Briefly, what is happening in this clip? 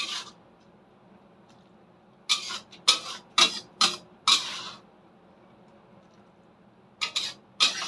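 A ladle scraping and clinking against a stainless steel pan while scooping food out into a bowl. The sound comes in about six short bursts of quick strokes, with pauses between them.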